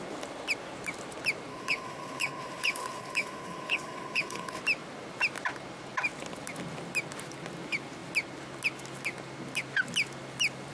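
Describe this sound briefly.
Robin calling.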